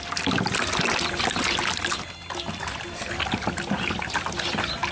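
Wet squelching and sloshing of raw donkey intestines being rubbed and kneaded by hand in a plastic basin of water, in quick irregular squishes and splashes: the intestines are being scrubbed to work the slimy mucus off them.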